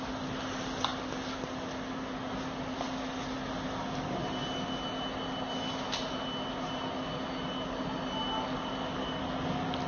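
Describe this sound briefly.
Tyne and Wear Metro train rumbling faintly as it draws away down the tunnel. Over it runs the steady low hum of an underground station.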